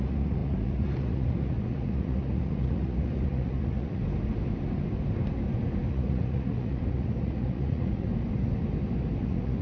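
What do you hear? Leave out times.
Airbus A320-200 cabin noise while taxiing, heard from a seat over the wing: the jet engines at idle and the airliner rolling, a steady low rumble with no change in level.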